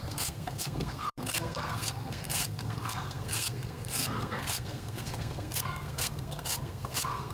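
Handheld metal slicer shaving thin slices off a raw bamboo shoot: short rasping strokes about twice a second, over a steady low hum.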